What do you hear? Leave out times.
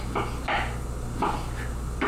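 Kitchen knives slicing peaches on wooden cutting boards: a dozen or so light, irregular taps of the blades striking the boards.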